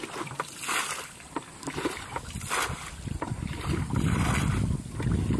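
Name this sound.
water splashing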